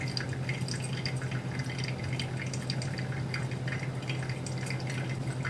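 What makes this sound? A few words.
coffee dripper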